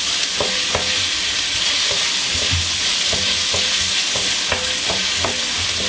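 Sliced zucchini sizzling as it is stir-fried in a wok, a steady hiss of frying. A wooden spatula knocks and scrapes against the wok about twice a second, each knock with a short ring from the pan.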